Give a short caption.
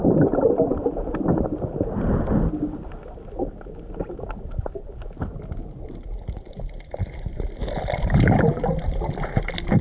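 Muffled underwater sound picked up by a submerged action camera: water moving and bubbling around a snorkeler.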